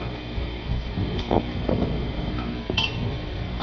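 A wooden stirring stick knocking and clinking against the side of a drinking glass holding freshly mixed lye solution: a few light taps, the sharpest clink about three seconds in.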